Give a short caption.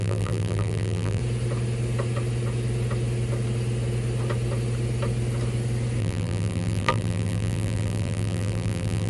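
A steady mechanical hum, like a small engine or motor running at an even speed, goes on throughout; its source is not seen. Over it come a few sharp metal clicks and taps.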